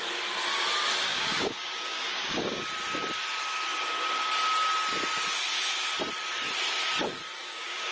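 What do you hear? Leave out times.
Dyson V11 Absolute Pro cordless stick vacuum running with its motorised brush-bar head on a rug: a steady high motor whine over a rushing hiss of air.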